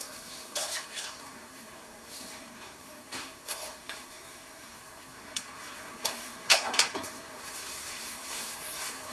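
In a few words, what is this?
chopsticks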